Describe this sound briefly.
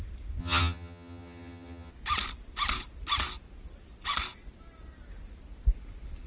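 Airsoft electric M4 rifle firing single shots, each a short sharp snap: one.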